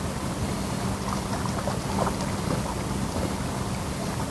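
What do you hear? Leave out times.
A hooked trout splashing at the water's surface as it is played in close to shore.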